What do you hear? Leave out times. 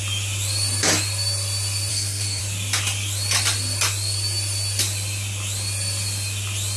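Small rechargeable toy RC helicopter with twin stacked rotors, its little electric motors whining in flight, the pitch rising and falling over and over, with occasional sharp knocks.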